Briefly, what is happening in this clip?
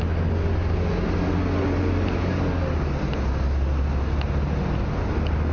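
Steady city traffic on a multi-lane road: cars passing.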